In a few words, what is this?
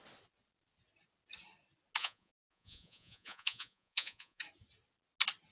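computer mouse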